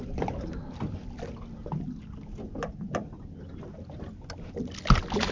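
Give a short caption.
Scattered knocks and clicks of a freshly caught fish and fishing gear being handled aboard a small boat.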